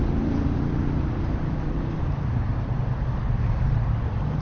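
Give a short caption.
Road traffic passing steadily, engine tones rising and falling as vehicles go by, over a low rumble of wind on the microphone.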